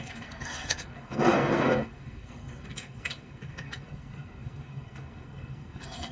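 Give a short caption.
Hands handling an RC excavator model.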